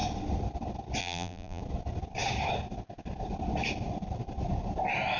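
A man breathing hard in short forceful exhales, one with each inverted row, about five in all at an even pace; the last one, near the end, is longer and louder.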